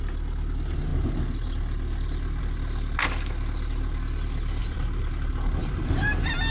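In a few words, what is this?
rooster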